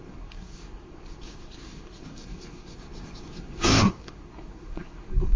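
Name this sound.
desk noise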